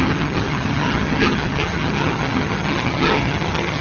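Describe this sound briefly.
Loaded coal hopper cars of a Union Pacific freight train rolling past, a steady rumble of wheels on rail.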